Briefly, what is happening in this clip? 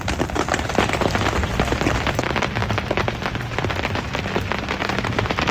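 Rain falling steadily, with many separate drop hits.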